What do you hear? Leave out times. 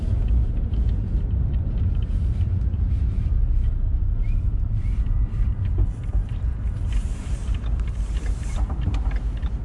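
Car driving through city traffic: a steady low rumble of engine and road noise, with scattered clicks and knocks.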